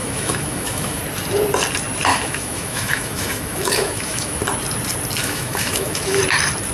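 Metal spoon stirring a moist bamboo shoot and spice pickle mix in a ceramic bowl: faint mixing sounds with a few light clicks of the spoon against the bowl, the sharpest about six seconds in.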